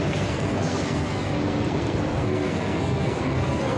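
Steady mechanical rumble and hum of a running mall escalator, with no voices over it.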